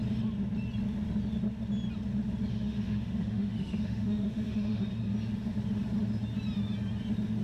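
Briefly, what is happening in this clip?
A steady, unchanging engine drone, with many short seabird calls scattered over it.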